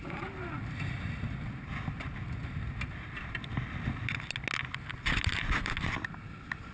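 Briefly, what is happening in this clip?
Wind and water noise on a sportfishing boat, broken by many sharp knocks and thumps as a king salmon is handled aboard.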